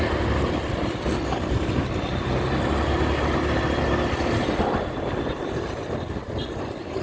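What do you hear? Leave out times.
Motorcycle engine running on the move, its pitch rising and falling several times with the throttle, with road and wind noise.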